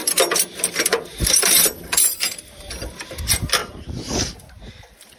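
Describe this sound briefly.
Metal parts being handled: a string of sharp clinks and knocks, like tools and hardware on the machine.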